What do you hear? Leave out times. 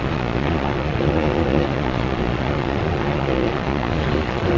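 Semi-truck under way: a steady engine and road-noise drone, mostly low in pitch.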